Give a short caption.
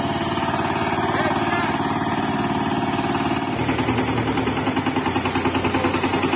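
VST Shakti 130 DI power tiller's single-cylinder diesel engine running with a rapid, even pulsing beat as the tiller is driven along.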